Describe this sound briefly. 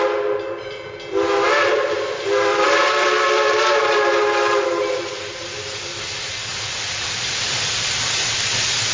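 Steam locomotive No. 40, a 2-6-2, blowing its whistle for the grade crossing: long, long, short, long.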